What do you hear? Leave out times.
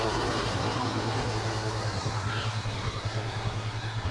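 Recorded ocean surf washing in and drawing back in slow swells, over a steady low hum. A few faint, short high calls sound now and then.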